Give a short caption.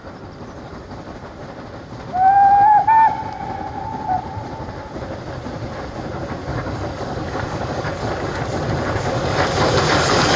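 Southern Railway Schools class 4-4-0 steam locomotive No. 925 'Cheltenham' hauling a train of coaches.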